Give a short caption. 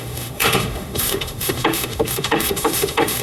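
Ratchet turning a 7 mm Allen socket to loosen a brake caliper slider pin: short runs of pawl clicking and rasping.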